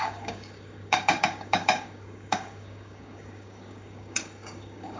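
Metal ladle stirring sambar in a metal pressure cooker pot. It clinks against the pot several times in quick succession about a second in, then a couple of single clinks, over a steady low hum.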